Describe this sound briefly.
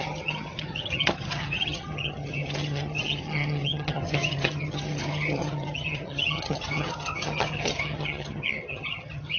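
Several turkey poults peeping constantly in short, high chirps, with occasional wing flutters and scuffling among them.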